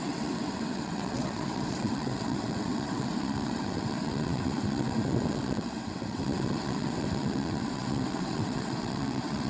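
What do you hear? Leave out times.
Diesel engines of JCB 3DX backhoe loaders running steadily under load as they dig and load soil.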